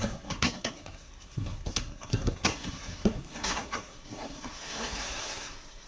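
Hands pressing and rubbing a plastic access panel into construction adhesive on a wall, with irregular light taps and clicks and a soft rubbing swish about four and a half seconds in.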